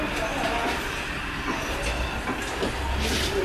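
Low, steady room rumble with faint murmured voices, and a brief rustle about three seconds in.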